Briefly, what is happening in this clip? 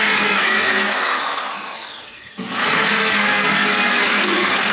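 Electric orbital sander with a round pad, sanding a wooden door.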